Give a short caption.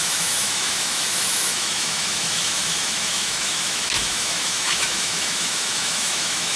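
Camping gear being handled on a camp table: about ten sharp knocks and clinks of gas canisters and cases being picked up and set down, over a steady hiss.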